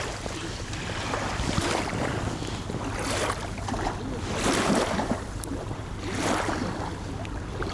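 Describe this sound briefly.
Wind blowing across the microphone with a low rumble, and small waves lapping at the reservoir's edge.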